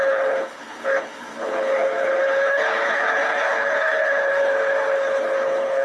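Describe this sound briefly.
A train running along the track.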